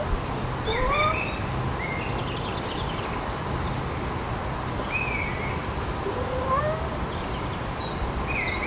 Rue Paul Verlaine, Quéven, França - Garden ambience with cat, birds and trash bin
ENG : Ambience of a garden in a very quiet neighborhood. A cat is asking to enter a house, many birds and some trash bin being moved in the street.
Recorder : TASCAM DR07 with internal mics.
FR: Ambiance d'un jardin dans un quartier très calme. Un chat demande entrer à la maison, plusieurs oiseaux et une poubelle est transportée par la rue.
3 March 2021, 19:01